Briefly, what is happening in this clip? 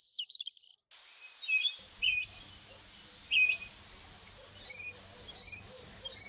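Songbirds singing.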